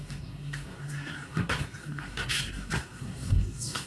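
Tarot cards being handled: soft scattered clicks and slides of card stock as a card is drawn from the deck, with a low thump about three and a half seconds in, over a faint steady hum.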